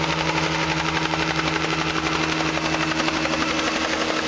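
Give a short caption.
Small helicopter flying low over a corn field to shake pollen loose with its rotor wash.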